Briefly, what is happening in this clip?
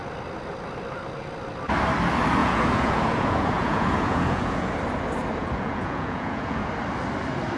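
Road traffic at an accident scene: vehicles passing with a rushing sound that swells and fades.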